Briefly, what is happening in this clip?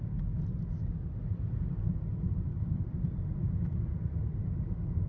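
Steady low rumble of tyre and engine noise inside a moving car's cabin.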